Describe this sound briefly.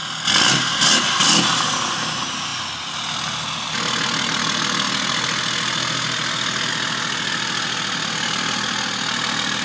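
A vehicle engine running steadily.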